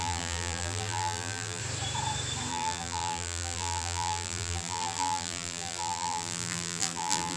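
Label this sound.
bird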